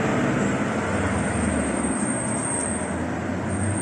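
Steady background hiss and hum, room tone with no distinct event; any snips of the cuticle nippers are too faint to stand out.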